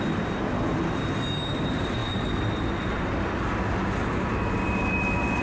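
Freight train cars (covered hoppers and a lumber-loaded flatcar) rolling past close by: a steady rumble and clatter of steel wheels on rail. Thin, high wheel-squeal tones ring over it, one early and another starting about four and a half seconds in.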